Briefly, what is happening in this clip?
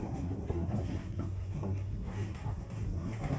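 Tram in motion heard from inside the passenger car: a steady low rumble with continual rattling and clattering from the car and its wheels on the rails.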